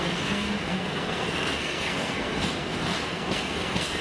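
Empty intermodal container flat wagons of a freight train rolling past at low speed. The wheels knock irregularly over the track under a steady high squeal.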